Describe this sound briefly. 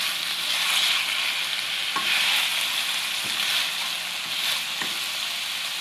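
Boneless chicken pieces sizzling as they fry in hot oil in a wok, with a wooden spatula now and then scraping and knocking against the pan as they are stirred.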